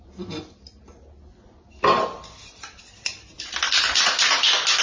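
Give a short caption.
Aerosol spray paint can being shaken.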